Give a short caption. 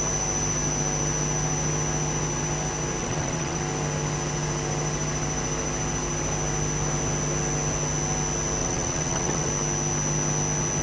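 Steady electrical mains hum with a thin high-pitched whine above it.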